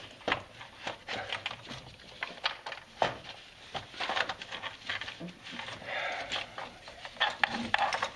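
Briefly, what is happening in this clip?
The valve cover of a Chrysler 4.7 L V8 being worked loose and lifted off the cylinder head.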